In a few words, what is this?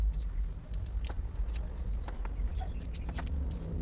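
rumble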